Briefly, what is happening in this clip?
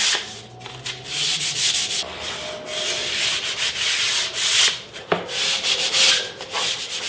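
Wood being rubbed by hand in short repeated strokes.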